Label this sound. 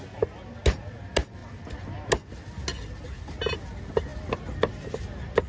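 cleaver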